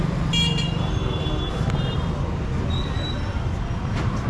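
Busy street traffic: a steady rumble of vehicle engines, with a short vehicle horn toot about half a second in.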